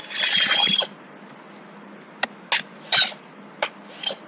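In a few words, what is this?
keyboard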